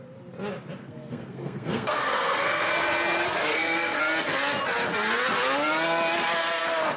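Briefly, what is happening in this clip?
Rotary-engined drift car revving hard as it drifts, its engine note climbing and falling again and again, with tyre noise from the spinning rear wheels.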